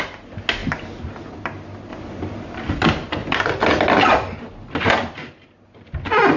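Rustling and scattered light plastic clicks and knocks in several short bursts as a flexible washing-machine drain hose is worked through a hole in a cabinet base. One sharp click comes about two-thirds of the way through.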